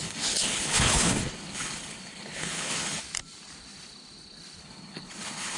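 A cast with a baitcasting rod and reel: a loud swish about half a second in, then a single sharp click about two seconds later. Faint outdoor background follows.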